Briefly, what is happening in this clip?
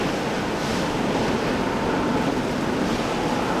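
Waves crashing and wind buffeting the microphone.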